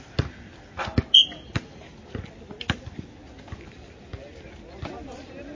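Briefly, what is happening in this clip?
A basketball bouncing again and again on an outdoor asphalt court during a game, with players' voices now and then.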